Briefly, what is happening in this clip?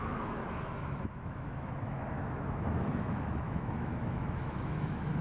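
Passing road traffic.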